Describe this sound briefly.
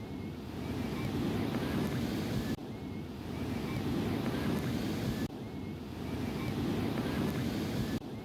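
Heavy surf breaking and washing up the beach, with wind on the microphone.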